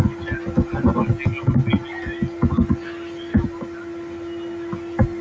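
Computer keyboard being typed on: a quick run of key taps for about three seconds, then a couple of single keystrokes, with a steady hum underneath.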